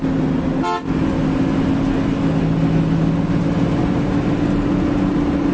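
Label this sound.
bus horn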